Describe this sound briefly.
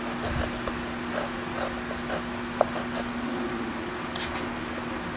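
Pencil scratching on paper in short, irregular strokes, over a steady low hum.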